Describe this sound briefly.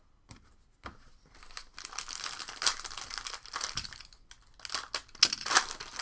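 Crinkling and tearing of a trading-card pack's plastic foil wrapper being ripped open and handled.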